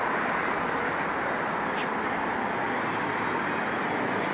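Steady road traffic noise from a city street: an even rush that neither rises nor falls.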